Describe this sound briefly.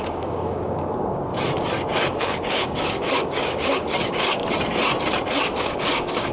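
Bucksaw cutting through a downed log with steady back-and-forth strokes.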